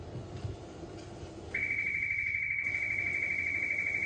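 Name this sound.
metal detector alarm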